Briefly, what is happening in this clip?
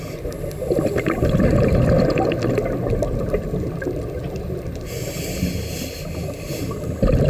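Scuba diver breathing through a regulator, picked up underwater.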